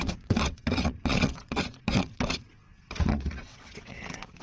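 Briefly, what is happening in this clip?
Flaky rust on a rotted steel floor pan of a Mercedes W123 being picked and broken off by a gloved hand.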